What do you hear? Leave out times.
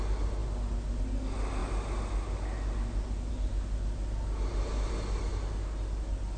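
A person taking slow, deep breaths through the nose, three in all, during a lying side stretch, over a steady low hum.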